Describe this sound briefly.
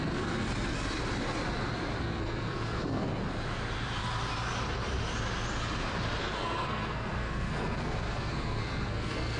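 Electric RC car, battery-powered, running laps around an indoor go-kart track: a steady drone of motor and tyre noise over a constant low hum in the hall.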